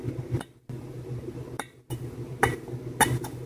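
A hobby knife's metal tip tapping and scraping on a drop of water frozen solid on a Peltier module's ceramic plate: a handful of light, sharp clicks spread over a few seconds, over a faint steady hum.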